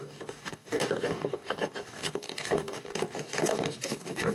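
Irregular clicks, knocks and scraping as a Schwintek slideout motor is handled and shifted in its metal mount while being worked out of its bracket.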